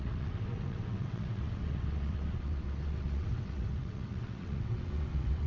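GMC pickup truck driving, heard from inside the cab: a steady low engine hum with road noise.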